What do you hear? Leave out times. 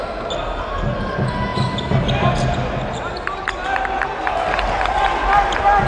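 Basketball dribbled on a hardwood court during live play, with voices calling out over the arena.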